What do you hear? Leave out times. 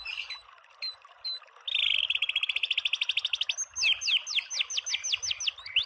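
White-rumped shama (murai batu) singing: varied whistled phrases.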